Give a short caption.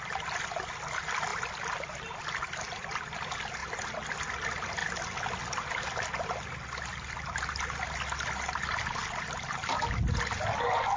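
Steady background hiss.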